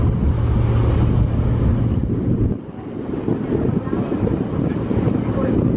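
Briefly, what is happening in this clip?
Steady low engine drone aboard a passenger-and-car ferry, with wind buffeting the microphone.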